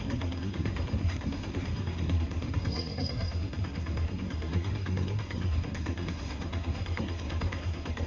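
Covered BCN goods wagons rolling slowly past, their wheels rattling and clattering steadily over the rails and yard points above a low rumble. There is a brief high squeak about two and a half seconds in.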